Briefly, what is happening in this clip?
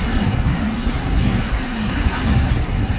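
Steady low engine rumble, like a vehicle idling, with a steady hum running through it.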